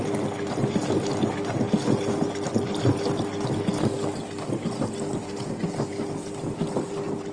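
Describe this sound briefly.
Brandt 522 top-loading washing machine mid-wash: the drum turns with water sloshing and splashing inside over a steady motor hum.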